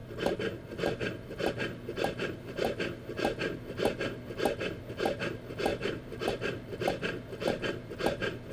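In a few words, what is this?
scraping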